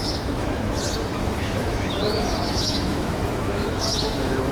Rue Gabriel Péri, Saint-Denis, France - Intersection of R. Lanne + R. Gabriel Péri
This recording is one of a series of recording, mapping the changing soundscape around St Denis (Recorded with the on-board microphones of a Tascam DR-40).